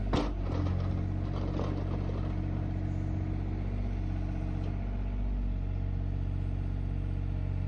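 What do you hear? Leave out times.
Mini excavator's diesel engine running steadily under hydraulic load while the bucket digs soil.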